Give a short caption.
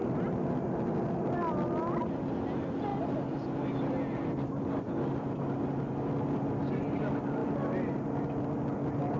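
Coach bus engine droning steadily, heard from inside the moving bus; its pitch shifts slightly a few times.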